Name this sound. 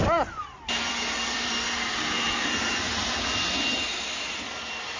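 leaf blower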